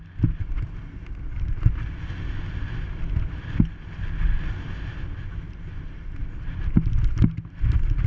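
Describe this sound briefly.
Wind buffeting a helmet-mounted camera's microphone as a mountain bike descends a dry dirt singletrack, with the tyres rolling over the dirt and the bike knocking and rattling over bumps.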